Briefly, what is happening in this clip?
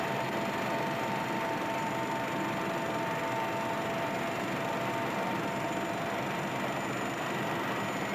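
Military helicopter's turbine engines and rotor running, heard inside the cockpit: a loud, steady din with several steady high whining tones over it, starting abruptly.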